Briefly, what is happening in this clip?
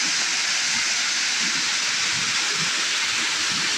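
Small waterfall falling into a pool: a steady, hissing rush of splashing water.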